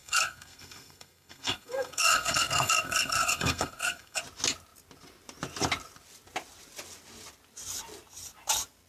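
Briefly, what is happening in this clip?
Handling noise of a compact fluorescent bulb and its plastic lamp socket on a workbench: scattered clicks, taps and rubbing.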